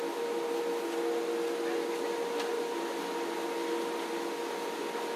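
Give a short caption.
Banknote printing press.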